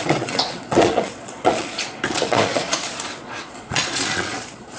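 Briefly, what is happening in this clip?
Cardboard product boxes being handled and pulled open by hand: irregular rustles, scrapes and knocks.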